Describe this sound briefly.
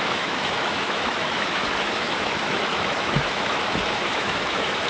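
Small forest creek running over rocks, a steady rush of water.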